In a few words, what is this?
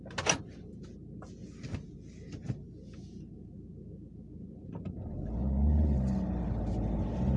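car engine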